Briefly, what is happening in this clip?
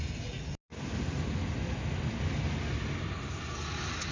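Car interior noise while driving.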